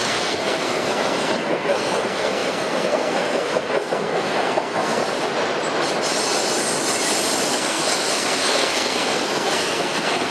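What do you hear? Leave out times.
A long freight train of autorack cars rolling past on a curve: a steady rumble and rattle of wheels on rail, with brief faint high wheel squeals now and then.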